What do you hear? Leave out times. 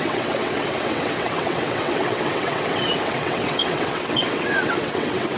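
Shallow rocky river rushing steadily over stones, with short high chirps and clicks scattered through it and a few brief splashes.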